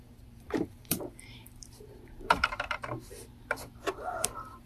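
Scattered light clicks and taps as the top thread of a Brother sewing machine is changed and threaded down to the needle by hand.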